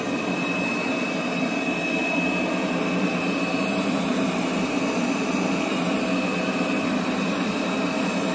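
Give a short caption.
Proscenic M7 Pro robot vacuum's suction fan running on carpet: a steady whir with a high whine held throughout.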